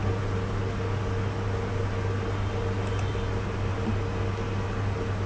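Steady low electrical hum with a fainter higher tone and hiss, the background noise of the recording setup, with a couple of faint clicks in the middle.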